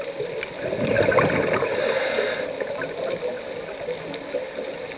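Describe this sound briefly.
Scuba diver breathing underwater through a regulator.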